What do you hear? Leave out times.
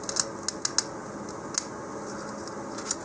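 Scattered light clicks and taps as thin wooden dowels are handled and pushed into holes in a styrofoam ball, over a steady background hum.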